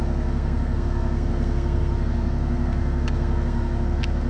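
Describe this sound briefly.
Bobcat 325 mini excavator's diesel engine idling steadily, with a few light metallic clinks of a wrench on the bucket linkage as a grease fitting is tightened.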